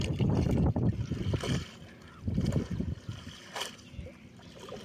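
Water splashing and streaming off a wet cast net as it is hauled out of the pond and bunched up by hand. It is loudest in the first second, then a couple of softer splashes follow.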